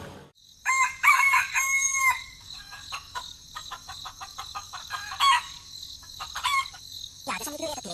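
Rooster crowing, a loud call beginning about half a second in, followed by short clucks and chirps over a steady high insect trill.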